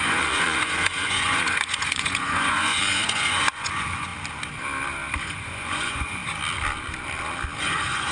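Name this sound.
dirt bike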